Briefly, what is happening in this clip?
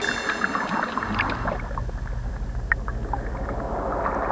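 Underwater soundscape recorded with hydrophones.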